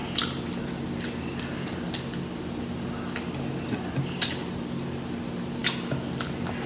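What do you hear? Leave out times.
Boiled seafood shells being cracked and peeled apart by hand: a scattering of small sharp cracks and clicks.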